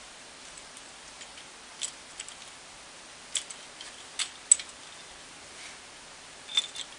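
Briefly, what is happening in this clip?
Clicks and light clinks of small metal parts and hand tools as a sewing machine foot controller is handled and reassembled.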